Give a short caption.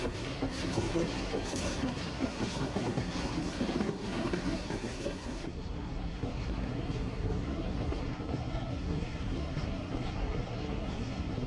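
Passenger train running, heard from on board a coach: a steady rumble with wheels clicking over the rail joints.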